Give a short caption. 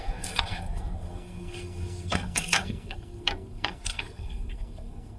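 Water lapping and slapping against a small fishing boat's hull, with a low rumble and scattered light clicks and knocks.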